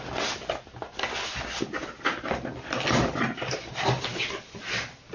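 Cardboard box top flaps being pried open and folded back by hand: irregular scraping, rustling and small knocks of cardboard, with a sharp click at the start and a louder knock about two and a half seconds in.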